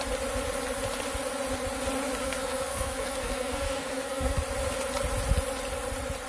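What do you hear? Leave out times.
Many alfalfa leafcutter bees buzzing around their nesting boards, a steady drone with no break. Wind buffets the microphone a few times with low thumps.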